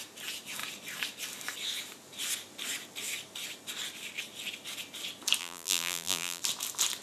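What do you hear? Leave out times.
Small paint roller working wet red paint onto a steel pipe vise frame.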